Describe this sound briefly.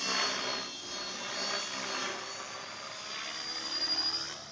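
Thunder Tiger X50-E electric RC helicopter with a Hacker Turnado brushless motor in flight: a thin, steady high whine over the swish of the rotor blades.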